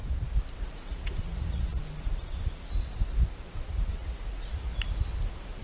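Outdoor woodland ambience: an uneven low rumble with many faint, short, high-pitched chirps of small birds scattered throughout.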